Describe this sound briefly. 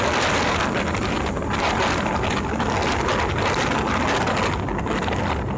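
Wind rushing over the microphone of a moving vehicle, mixed with road and tyre noise: a steady rushing hiss that swells and dips a little.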